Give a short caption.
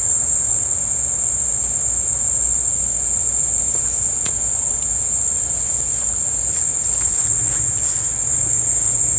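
Steady, high-pitched chorus of insects, the kind of late-summer chirring of crickets heard under trees.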